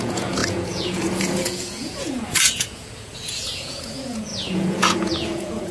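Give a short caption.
Doves cooing and small birds chirping with quick falling calls. A few sharp clicks of eggshell being cracked and opened over a steel bowl cut through.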